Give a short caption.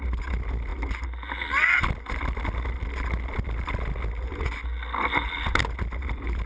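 Mountain bike rolling fast down a rough dirt trail: a loud steady rumble of wind buffeting and trail vibration on the bike's action-camera microphone.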